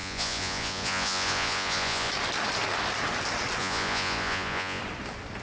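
Thin applause from a small audience: a few separate claps at first, filling out about a second in, then slowly fading.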